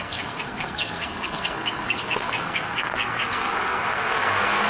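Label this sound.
bird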